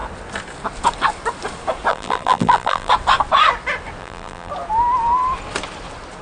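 Hen clucking as she is caught by hand: a quickening run of short clucks, about four or five a second, then one longer call that rises in pitch.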